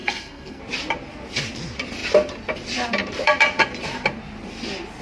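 Betty Crocker frying pans on a store display hook knocking and clinking against each other and the metal rack as they are handled, with a cluster of sharp ringing clinks about three seconds in.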